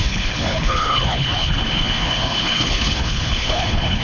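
Turbine helicopter running on the ground: a steady high whine over a dense low rumble, with people calling out over it.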